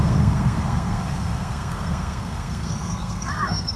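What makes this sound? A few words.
wind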